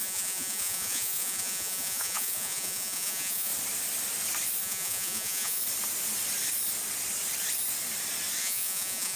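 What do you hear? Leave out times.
Outdoor insect chorus.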